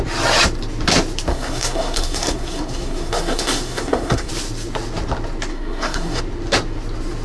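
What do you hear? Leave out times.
Trading card packs and boxes handled on a table: scattered knocks and taps, a few louder thumps, and rustling.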